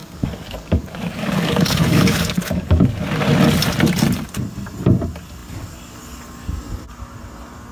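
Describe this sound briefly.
A load of crawfish clattering and rattling as they are dumped into a stainless steel boiling pot.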